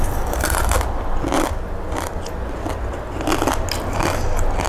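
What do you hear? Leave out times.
Close-miked chewing of crunchy food, with many short sharp crunches.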